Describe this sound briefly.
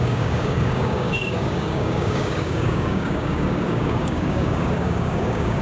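Steady roadside traffic noise, with a few sudden knocks and clinks of steel pots and serving spoons.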